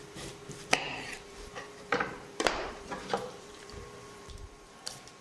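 Vegetable peeler scraping the skin off a bottle gourd on a wooden cutting board: several short scrapes and knocks, a second or so apart.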